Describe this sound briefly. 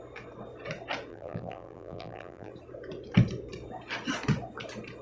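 Aquarium water heard through a camera submerged in the tank.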